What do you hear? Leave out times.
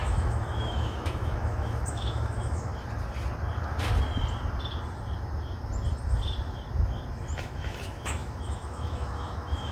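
Outdoor ambience of many short, repeated chirps from birds and insects, over a steady low rumble, with a few sharp clicks now and then.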